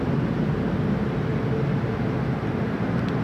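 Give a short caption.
City street traffic ambience: a steady hum of vehicle engines.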